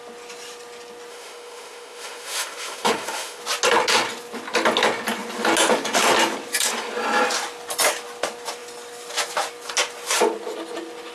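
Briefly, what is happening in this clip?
Wooden strips and jig parts handled on a bandsaw's jig table.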